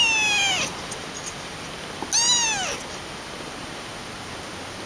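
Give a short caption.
Ten-day-old kittens mewing.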